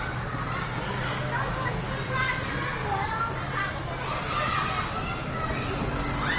Fude St., Nangang Dist., Taipei City - The corner
School pupils are game sound with road noise, Rode NT4+Zoom H4n
台北市 (Taipei City), 中華民國, 6 March 2012, 13:24